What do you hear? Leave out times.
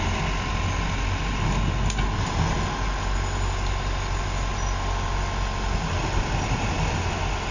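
Engine of an amphibious weed-harvesting boat running steadily as the machine moves through marsh grass and water.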